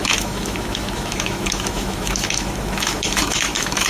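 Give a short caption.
Plastic Pyraminx (triangular pyramid twisty puzzle) being turned by hand: irregular clicks and clacks as its layers and tips rotate, coming in quick clusters with short pauses between.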